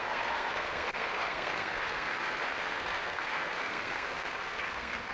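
Large live audience applauding steadily, easing off slightly near the end.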